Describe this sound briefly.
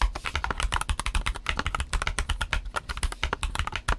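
Stock Mistel MD600 split Alice-layout mechanical keyboard with Gateron Silver linear switches and OEM-profile ABS keycaps, typed on continuously.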